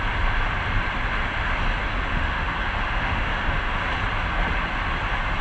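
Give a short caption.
Passenger train running steadily, heard from inside the carriage: an even rumble of wheels on the rails.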